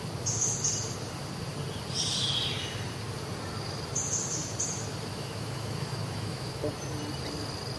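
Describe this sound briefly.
Outdoor ambience of insects trilling steadily at a high pitch.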